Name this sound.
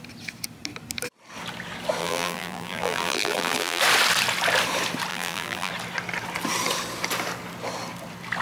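pool splashing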